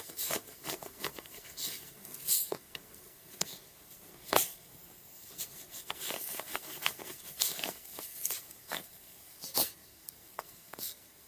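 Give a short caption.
Siberian husky puppy digging at a cushion and bedding with its front paws: irregular scratches and rustles of claws on fabric, some sharper than others.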